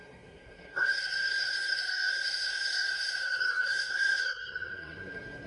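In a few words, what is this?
train horn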